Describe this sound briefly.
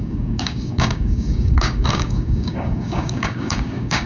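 Plastic DVD case being handled by hand: scattered light clicks and taps.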